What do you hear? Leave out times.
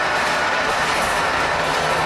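Interior sound of a Scania K230UB bus under way at a steady pace: the rear-mounted five-cylinder diesel engine droning with road and tyre noise, and a few light rattles from the body and fittings.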